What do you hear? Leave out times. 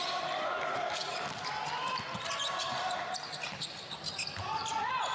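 Basketball dribbled on a hardwood court during live play, the bounces set against the murmur of crowd and players' voices echoing in an indoor arena.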